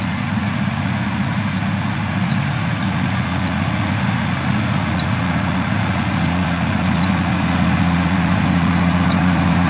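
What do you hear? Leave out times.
Deutz-Fahr tractor's diesel engine running steadily under load while pulling a disc cultivator, growing steadily louder as the tractor approaches.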